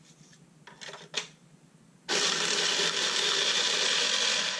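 Battery-powered automatic playing card shuffler running: its motor whirs steadily as it feeds the cards from both trays through, starting suddenly a little over two seconds in and stopping just before the end. A couple of light clicks of cards being handled come about a second in.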